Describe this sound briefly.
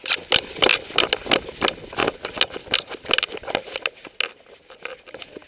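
Dog-worn camera being jostled and rubbed as the dog moves.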